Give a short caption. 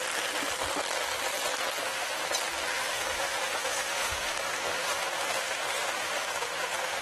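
Whole chicken sizzling loudly in a foil-lined cast-iron Dutch oven over a fire: a dense, steady hiss of spitting fat and juices with faint pops, and a few soft knocks as tongs turn the bird.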